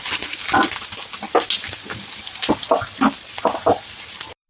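Chopped green chillies and cumin seeds sizzling in hot oil in a nonstick frying pan, with a spatula stirring and scraping against the pan in irregular strokes, about two or three a second. Near the end the stirring stops and only a quieter sizzle goes on.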